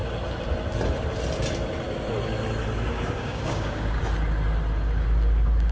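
Low rumble of a nearby motor vehicle running, swelling a little near the end, with a few light clicks.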